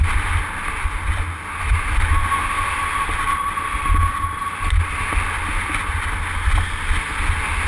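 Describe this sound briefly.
Helmet- or bike-mounted action camera riding a BMX bike around a dirt track: wind rushing over the microphone, tyres rolling on packed dirt, and irregular low thumps and a few sharp knocks as the bike goes over the rollers and jumps.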